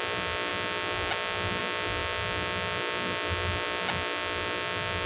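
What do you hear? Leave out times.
Steady electrical hum throughout, with a few faint ticks from a wooden spatula knocking and scraping against a nonstick frying pan as mawa is stirred.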